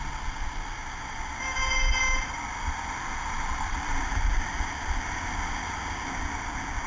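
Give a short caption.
Wind buffeting a bicycle helmet camera while riding, over the steady noise of passing city car traffic.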